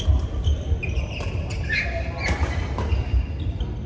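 Badminton hall sounds: scattered sharp racket strikes on shuttlecocks and short squeaks of court shoes on the mats, ringing in a large hall.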